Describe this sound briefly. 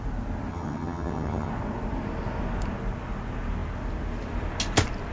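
Steady low background rumble.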